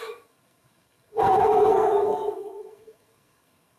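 A man's deep breath close to the microphone: the end of an inhale just at the start, then a long audible exhale beginning about one and a half seconds in and fading out over nearly two seconds.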